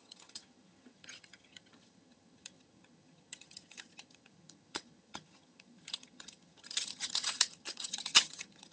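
A few faint clicks of hands handling a card in its plastic sleeve. Then, from about six and a half seconds in, the foil wrapper of a trading-card pack is torn open and crinkles loudly for a couple of seconds.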